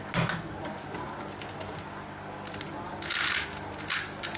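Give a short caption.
A 3x3 speedcube being turned by hand: quick runs of plastic clicking as the layers snap round, in two long bursts with a pause between.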